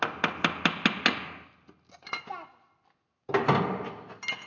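Metal on metal at the tractor's engine: a fast run of about eight sharp taps, about six a second, then a few lighter clinks and a short jangling clatter near the end.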